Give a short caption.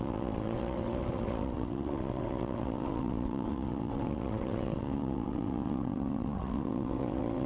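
Pit bike's single-cylinder four-stroke engine running under way as it is ridden.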